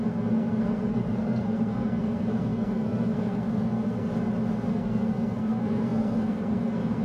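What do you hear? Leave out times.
Kitchen range hood exhaust fan running with a steady low hum, with a few light clicks of the spatula against the wok as the food is stirred.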